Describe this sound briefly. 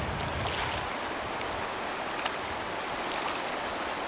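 Fast-flowing river rushing over rocks, a steady watery rush.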